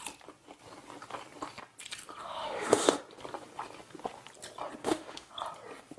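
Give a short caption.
Close-miked chewing of grilled saury with rice and soft tofu stew.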